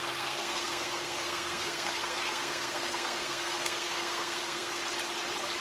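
A steady rushing noise like running water, with a faint steady hum underneath.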